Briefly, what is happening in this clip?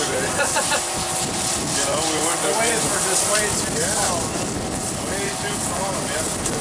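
Wind buffeting the microphone on an open boat deck, with a steady hum underneath and water splashing as the fish-cleaning table is rinsed. The wind noise drops away abruptly several times.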